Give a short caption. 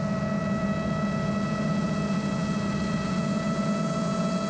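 Custom FPV quadcopter's motors and propellers whining steadily at an even pitch, heard from the GoPro riding on the quad itself, over a low rushing drone.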